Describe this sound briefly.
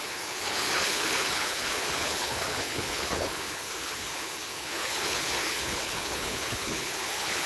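Strong gusting wind with heavy rain: a steady rushing that swells and eases with the gusts.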